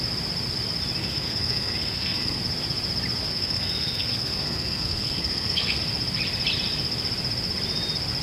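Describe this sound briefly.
Insects trilling in one steady, unbroken high-pitched drone, with short scattered chirps here and there over low, even background noise.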